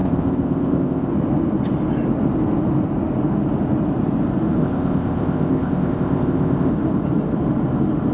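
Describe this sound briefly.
Steady cabin noise of a Boeing 737 jet airliner in cruise: engine and airflow noise heard from inside the cabin, an even low rush with no breaks.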